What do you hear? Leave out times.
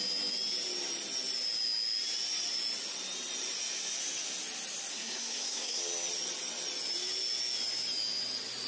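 Electric rotary car polisher running with a steady high whine, its foam pad buffing the paint of a car door; the whine wavers slightly in pitch.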